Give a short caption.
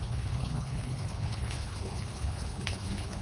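Pork belly and sausages sizzling on a grill pan over a gas burner, an even crackle over a steady low rumble. Metal tongs click a few times as the meat is turned.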